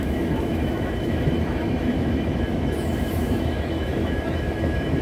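Indian Railways red-and-grey LHB passenger coaches rolling past close by: a steady rumble of steel wheels on the rails, with a few faint steady tones over it.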